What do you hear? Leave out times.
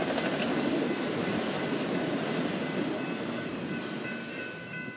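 A long train of autorack cars rolling past at speed.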